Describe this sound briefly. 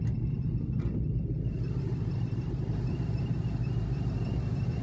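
Supercharged 6.0 LS V8 of a 1955 Chevy step-side pickup idling steadily, with a steady high whine over the engine note.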